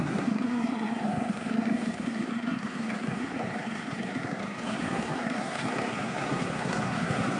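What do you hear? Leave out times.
Off-road 4x4 engine running steadily.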